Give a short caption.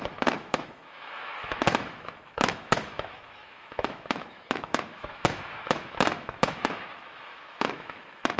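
Aerial fireworks display.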